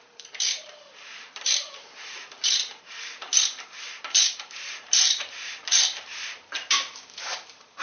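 Hand ratchet turning the crank bolt in the balancer of a 5.3 LS engine, the pawl clicking in short runs about once a second, about ten strokes.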